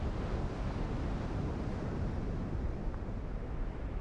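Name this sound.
surf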